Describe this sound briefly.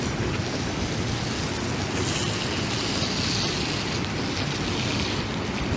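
Wet city street ambience: a steady hiss.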